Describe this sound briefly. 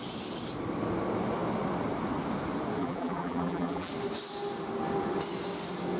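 New Jersey Transit commuter train of Comet V coaches rolling past along the platform.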